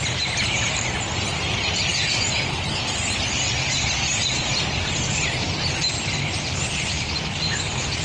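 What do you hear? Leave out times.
A large flock of birds calling and chirping all at once, a dense, continuous chatter of many short high calls, over a low background rumble.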